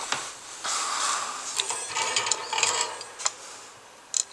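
Light scraping and rubbing in several short spells, with a few small clicks, as a tool and fingertips work at a phone circuit board around its micro-USB charging jack.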